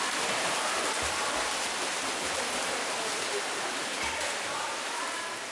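Steady splashing and churning of water from water polo play in an indoor pool hall, with faint voices calling in the background.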